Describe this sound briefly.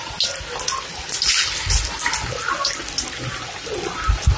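Pakoras deep-frying in hot oil in a wok: a steady sizzle with scattered crackles and pops.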